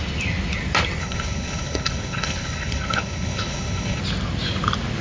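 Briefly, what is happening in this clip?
A puppy chewing and crunching duck bones.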